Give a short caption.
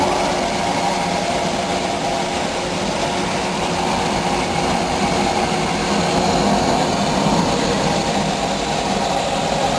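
Planetary abrasive belt tube grinder running steadily, its orbiting A65 Trizac belts grinding and polishing a bent exhaust pipe as it is fed through the machine.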